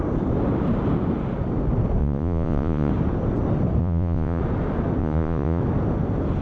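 Wind rushing over an action camera's microphone during a tandem paraglider flight: a loud, steady, rumbling rush with no engine or voices.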